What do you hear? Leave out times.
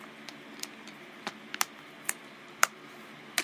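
Plastic Blu-ray cases being handled: scattered sharp clicks and clacks as a case is opened, a disc is touched in its hub and cases are set down.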